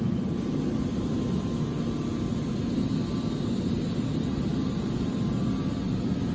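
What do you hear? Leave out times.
Hydraulic scrap car baler running: a steady mechanical drone with a constant low hum and a faint steady whine.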